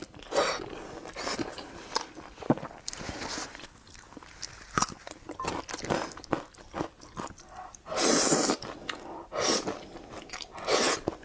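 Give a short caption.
Close-miked eating of wide, sauce-coated noodles.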